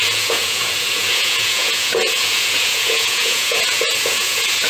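Mutton pieces frying in oil in an aluminium pot, sizzling steadily as they are browned (bhuna) for a roasted aroma. A wooden spatula stirs them, knocking and scraping against the pot a few times, loudest about two seconds in.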